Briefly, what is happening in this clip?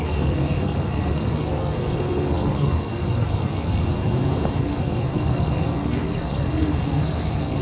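Crickets chirping in a high, steady pulsing trill that never stops, over a low steady rumble.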